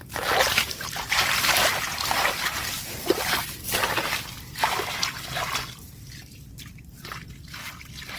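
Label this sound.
water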